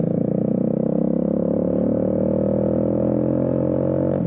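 Bajaj Dominar 400's single-cylinder engine running through an aftermarket Akrapovic exhaust with the catalytic converter removed, free-flowing, while the bike is ridden. The engine note rises slowly under light throttle and breaks briefly near the end.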